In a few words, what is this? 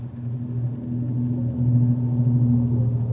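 hum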